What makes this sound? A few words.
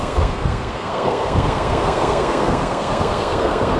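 ocean waves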